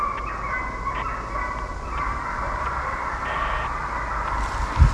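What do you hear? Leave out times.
A pack of hunting hounds baying together, many voices overlapping, in full cry as they run game.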